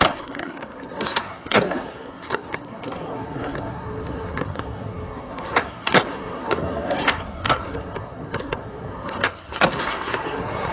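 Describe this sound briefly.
Skateboard wheels rolling on rough asphalt, broken over and over by sharp cracks of the tail popping and the board slapping down or clattering onto the ground during flat-ground tricks.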